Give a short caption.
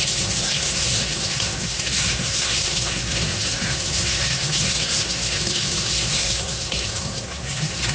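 Kitchen tap running steadily into a stainless steel sink while hands rinse and rub pieces of fish under the stream, the water splashing and spattering.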